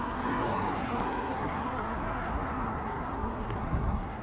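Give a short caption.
Road traffic passing close by.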